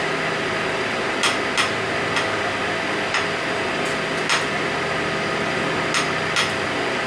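Sharp, irregularly spaced ticks, about eight of them, over a steady hum with faint steady tones.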